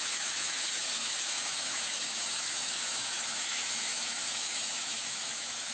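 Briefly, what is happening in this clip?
Yogurt-marinated turkey pieces, just tipped into hot vegetable oil, sizzling steadily in a frying pan over high heat.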